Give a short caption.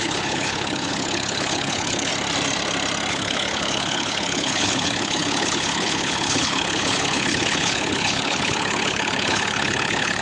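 John Deere 36 hp compact tractor's diesel engine running steadily under load, driving a rotavator through the soil.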